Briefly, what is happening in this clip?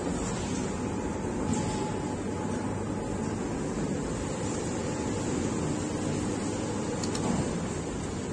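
Slanty chips machine with a rotating stainless-steel drum running steadily, a constant mechanical noise with a faint steady tone.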